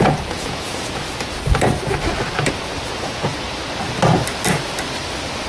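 Plastic rear light cluster of a Peugeot 307 SW being pressed and seated into its opening in the car body: a few sharp clicks and knocks, the loudest about four seconds in.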